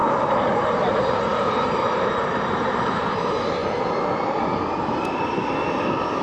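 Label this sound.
aircraft engine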